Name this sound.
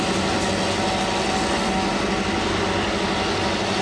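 freight train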